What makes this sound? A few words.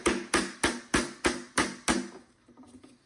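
vacuum dust cup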